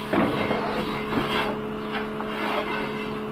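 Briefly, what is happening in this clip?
Sawmill band saw running with a steady hum while boards are fed through the blade, with sawing hiss as the wood is cut.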